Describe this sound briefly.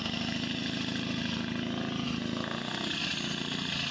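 Scania V8 truck engine running steadily through open exhaust pipes.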